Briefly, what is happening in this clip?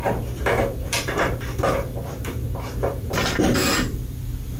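Steel bed-frame cross rails being handled and unscrewed: a scattered series of faint knocks and clatters.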